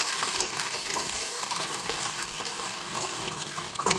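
Tepache (fermented pineapple liquid) pouring in a steady stream into a perforated stainless-steel strainer over a pot, splashing through the mesh. About four seconds in, the wet pineapple peels tip into the strainer with a short louder splash.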